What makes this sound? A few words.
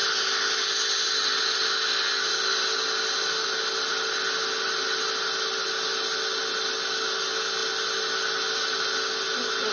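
dental suction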